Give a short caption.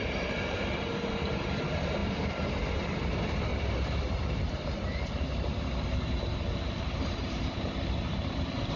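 2012 International 8600 tandem-axle truck tractor driving at low speed, its diesel engine running steadily with a low rumble.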